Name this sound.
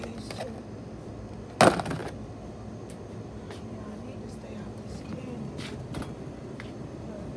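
shopping cart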